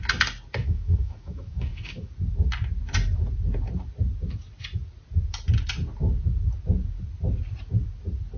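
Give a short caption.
Scattered small clicks and snaps of plastic building bricks being picked up and pressed together.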